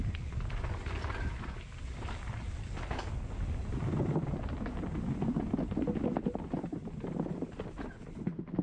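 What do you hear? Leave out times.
Mountain bike rolling fast down a dirt singletrack: tyres on dirt and the bike rattling over bumps and roots, with wind on the microphone.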